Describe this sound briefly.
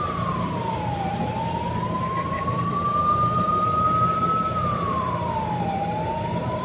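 Emergency-vehicle siren on a slow wail.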